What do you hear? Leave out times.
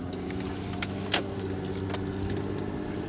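Car engine and road noise heard from inside the cabin while driving.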